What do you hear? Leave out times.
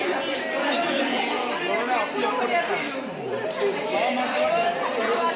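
Many people talking at once: steady overlapping chatter of a crowd, with no single voice standing out.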